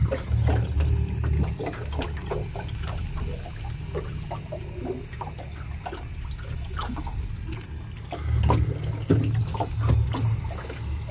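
Water splashing and trickling around a small wooden rowboat being rowed with oars: many small, irregular splashes and drips. Wind buffets the microphone with a low rumble that comes and goes, strongest at the start and from about eight and a half seconds in.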